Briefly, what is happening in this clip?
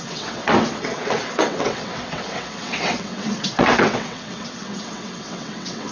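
A cardboard pizza box being handled and set down on a floor: a few scattered knocks and rustles.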